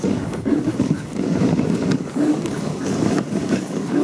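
Huskies running in harness, pulling a dog sled over snow: a continuous uneven rush of paws and sled runners on snow, with a few short low pitched sounds every second or two.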